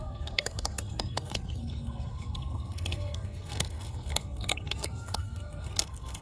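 Two kittens crunching dry cat kibble from a plate, with many quick, irregular crunches as they chew.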